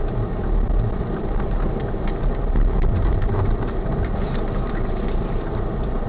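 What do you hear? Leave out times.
Car engine running with road noise, heard from inside the car's cabin, with scattered light knocks and rattles.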